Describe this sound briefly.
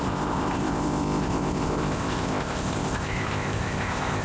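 Motorcycle riding at speed on a motorway: a steady engine drone under a constant rush of wind and road noise.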